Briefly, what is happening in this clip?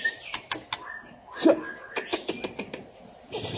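White-rumped shama singing in a cage: scattered short whistled notes and a quick trill among many sharp clicks.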